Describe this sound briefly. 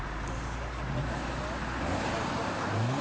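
Two cars accelerating hard side by side.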